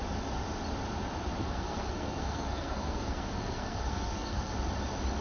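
Steady low rumble from a motor vehicle, even throughout with no distinct events.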